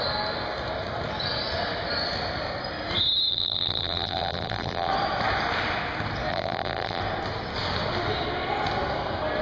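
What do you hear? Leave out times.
Basketballs bouncing on a hardwood gym floor during play, with shouts and chatter from players and onlookers in a large, reverberant gym.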